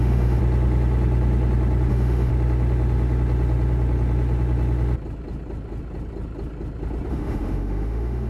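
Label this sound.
truck engine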